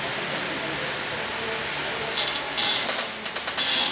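A steady mechanical hum, joined from about halfway by a run of crisp crackling rustles of paper sheets being handled and turned.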